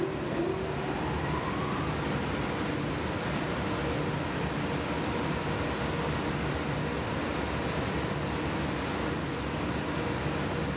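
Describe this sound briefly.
Standing EH500 electric locomotive with its onboard equipment running: a steady loud hum with several held tones.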